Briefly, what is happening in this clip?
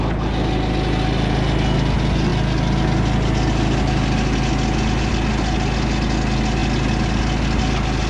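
Lucas Mill 618 swing-blade sawmill running on its Briggs & Stratton Vanguard 18 hp V-twin engine.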